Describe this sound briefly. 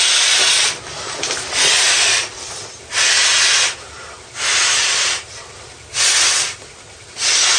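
Inflatable swim-ring tube being blown up by mouth.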